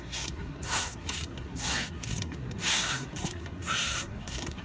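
Ratchet wrench clicking in short repeated strokes, about one a second, over a steady low rumble.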